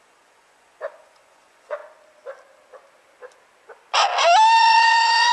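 Coyote call imitating coyote vocalisations: a run of about seven short yips, then a long, loud howl that rises briefly, holds one steady pitch and cuts off suddenly.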